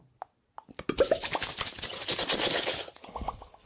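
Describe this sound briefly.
Close-miked ASMR mouth sounds.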